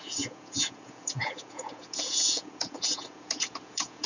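Chopsticks clicking and tapping as they stir noodles in a paper cup noodle bowl: a scattered run of small sharp clicks, with a few short hissy sounds in between, the longest about two seconds in.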